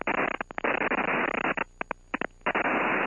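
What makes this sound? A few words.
radio static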